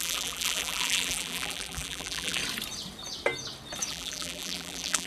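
Water poured in a steady stream into a large pot of hot mutton curry, splashing into the gravy. The splashing grows a little lighter about three seconds in.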